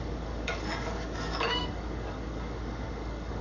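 Steel bar clinking and scraping against a steel twist jig held in a vise: a light click, a short scrape, then a sharper clink, over a steady low hum.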